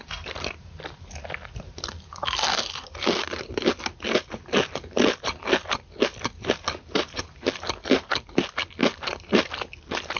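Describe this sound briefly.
Crunching and chewing of deep-fried breaded chicken sticks (Kanzler crispy chicken sticks dusted with chili flakes), a rapid, steady run of crisp crunches.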